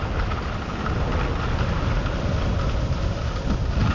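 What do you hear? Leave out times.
Wind rushing over a GoPro action camera's microphone as a skier glides down a groomed snow track, with the hiss of skis on the snow.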